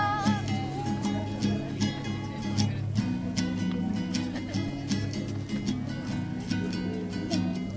Ploubazlanec public market
2 young girls singing il y a, by Vanessa Paradis.
Ploubazlanec, France, 1 July 2010